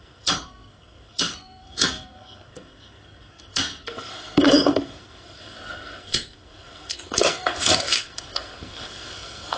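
A hammer tapping a brass dolly held against a steel bicycle spoke clamped in a vise, setting a parallel bend: sharp metallic taps about a second apart. In the second half come clattering metal clinks as the locking pliers clamping the spoke are handled.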